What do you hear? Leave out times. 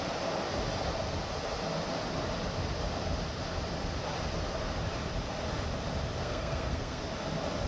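Loud, steady rush of a waterfall heard close up, an even roar of falling water heavy in the low end.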